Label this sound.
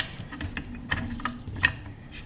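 microscope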